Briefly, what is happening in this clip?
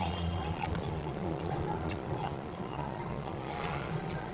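Freezer frost crunching: a scatter of short, soft crisp crunches over a steady low hum.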